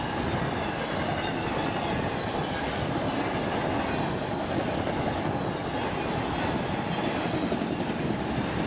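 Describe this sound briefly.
BNSF intermodal freight train, flatcars loaded with trailers and containers, passing close at speed: a steady rumble and clatter of steel wheels on the rails.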